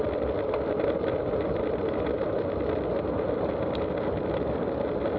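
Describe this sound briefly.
Steady rushing wind and tyre noise picked up by a handlebar-mounted camera on a road bike riding at about 26 to 29 mph, an even drone without breaks.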